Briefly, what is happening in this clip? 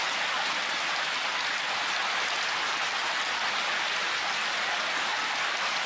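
Vehicle tyres rolling over a dirt, gravel and dead-leaf lane: a steady, even hiss of grit and leaves under the wheels, with no engine rumble heard.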